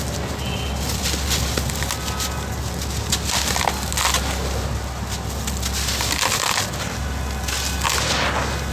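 Dry, dusty dirt lumps crumbled and crushed by bare hands in a plastic tub: gritty crunching with grains and dust falling, in irregular bursts.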